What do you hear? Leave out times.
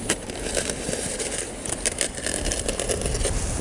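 Aluminium foil crinkling and tearing with many small irregular crackles, as a knife slits open and pulls back the foil around racks of ribs on a grill grate.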